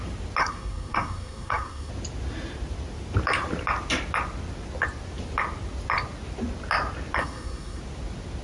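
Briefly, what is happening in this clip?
Drops of isopropyl alcohol falling from a squeeze bottle into a homemade can penny stove as it is topped up to overfilling.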